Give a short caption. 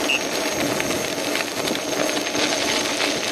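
Wind rushing over the microphone and a tyre rolling on a dirt-and-gravel path during an electric unicycle ride.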